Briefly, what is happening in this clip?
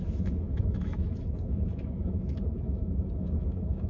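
Steady low rumble of a car idling, heard from inside the cabin, with faint scattered clicks over it.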